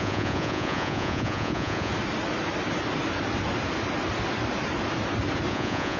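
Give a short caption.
Steady rushing of muddy floodwater pouring down a street, an even wash of water noise with no breaks.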